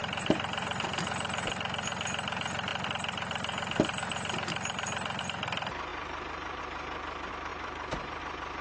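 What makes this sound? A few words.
tractor engine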